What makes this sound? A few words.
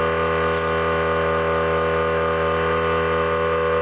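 ATV engine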